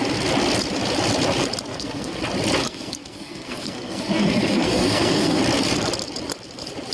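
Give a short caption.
Wind rushing over the microphone of a handlebar-mounted camera, with tyre noise from the bicycle rolling on the asphalt track.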